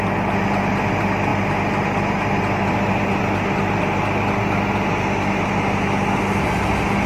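Diesel engine of a Volvo crane truck running steadily at idle, a constant low hum, while it drives the hydraulics of the Palfinger knuckle-boom crane as the boom is raised.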